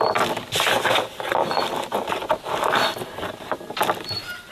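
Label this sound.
pouring water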